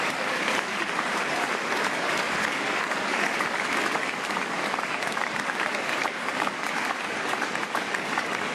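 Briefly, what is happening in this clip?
Large football-stadium crowd applauding, with individual hand claps from fans close by standing out over the mass clapping.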